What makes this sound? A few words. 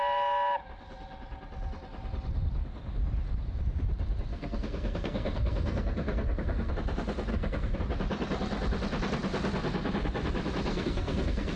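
steam locomotive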